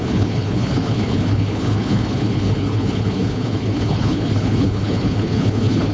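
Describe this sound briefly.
Steady cabin noise of a Boeing 737-800 descending on approach, heard from a window seat over the wing: the CFM56-7B jet engines running and air rushing past the fuselage as a constant low hum and rush.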